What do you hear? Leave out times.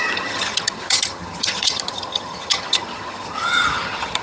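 Socket ratchet clicking in short runs, with scattered clicks and taps of the socket on metal, as the bolts of an outboard's water pump housing are tightened.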